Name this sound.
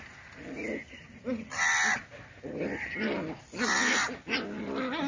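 animal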